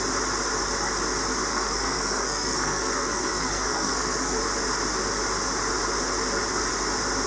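Steady, unchanging hiss with a faint low hum underneath.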